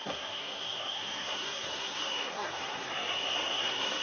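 Electric skateboard rolling across asphalt: a steady high motor whine over the rumble of the wheels on the pavement, a little louder near the end.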